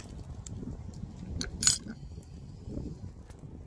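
A house key jingling and small metal clicks as it is put into a key lockbox, with one sharp, loud click just before two seconds in.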